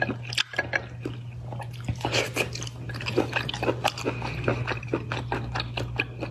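Close-miked chewing of a piece of snail meat dipped in chili sauce, with many wet mouth clicks and smacks at an irregular pace.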